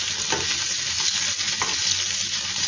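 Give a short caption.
Frying pan of onions in sauce sizzling on a gas burner, with scattered sharp clicks and taps of metal tongs against the pan as the onions are turned.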